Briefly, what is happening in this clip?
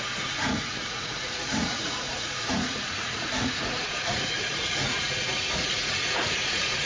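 GNR(I) V class 4-4-0 steam locomotive No.85 Merlin, a three-cylinder compound, working along the line with a steady hiss of steam and slow exhaust beats, rising to a broad swell of noise as it passes close.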